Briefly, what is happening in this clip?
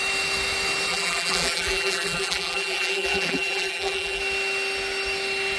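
Cordless DeWalt shop vacuum running steadily with a motor whine and suction rush, catching fiberglass shavings.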